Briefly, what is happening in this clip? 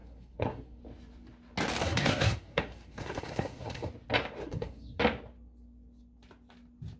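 A deck of tarot cards being shuffled by hand: many light card clicks and flicks.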